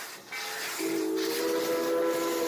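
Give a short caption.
Nevada Northern No. 81, a Baldwin 2-8-0 steam locomotive, working slowly.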